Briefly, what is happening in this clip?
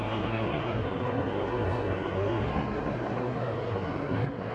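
Steady, even background noise of a large open hall.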